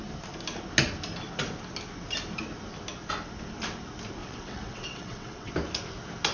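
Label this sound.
clinking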